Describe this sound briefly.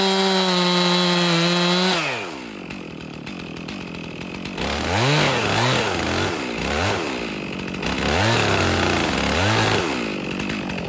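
Two-stroke chainsaw felling a dead spruce.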